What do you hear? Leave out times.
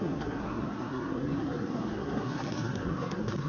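A Seoul Line 1 rheostat-control electric train ('신저항' EMU) running at speed, heard from inside the passenger car: a steady rumble of wheels on rail. Over it runs a steady whine that fades in and out, with a few brief clicks.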